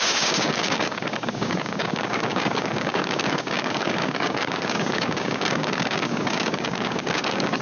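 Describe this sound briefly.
Fast-running bass boat: wind buffets the microphone in gusts over the rush of the hull and its outboard motor.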